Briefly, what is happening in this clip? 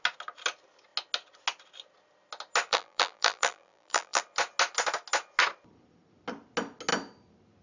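Hammer striking a pin punch set in the chuck of a vintage brace drill, metal on metal with a short ring on some blows.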